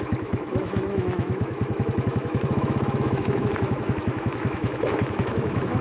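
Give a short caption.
Small motorcycle engine running steadily as the bike rides along a dirt track.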